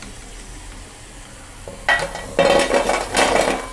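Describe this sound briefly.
Hot oil sizzling faintly as crisp batter-fried cauliflower florets are lifted in a wire spider strainer.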